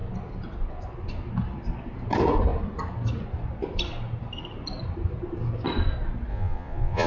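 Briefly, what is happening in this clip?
Tennis ball being struck by rackets and bouncing on a hard court during a rally: a string of sharp pops.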